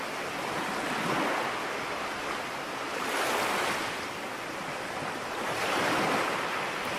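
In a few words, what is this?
noise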